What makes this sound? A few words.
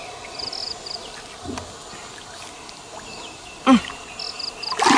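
fish splash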